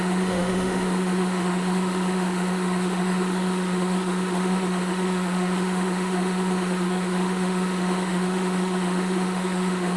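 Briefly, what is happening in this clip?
Small electric motor of a homemade miniature hopper-fed machine running with a steady hum at one constant pitch.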